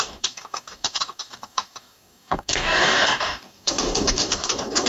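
Computer keyboard being typed on: separate key clicks at first, then a quick run of keystrokes in the second half. A soft, brief hiss comes in the middle.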